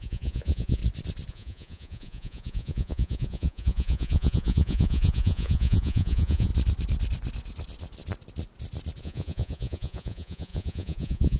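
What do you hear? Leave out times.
Bare hands rubbing together close to the microphone.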